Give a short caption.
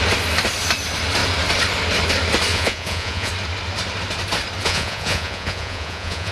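Passenger carriages rolling past behind a diesel locomotive, their wheels clicking over the rail joints above a steady low rumble.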